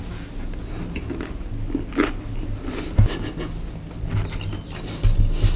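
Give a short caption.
A person chewing a mouthful of fried chicken close to the microphone, quietly, with scattered small crunches and mouth clicks.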